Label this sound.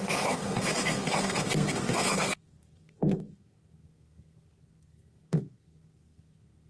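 knife scraping soap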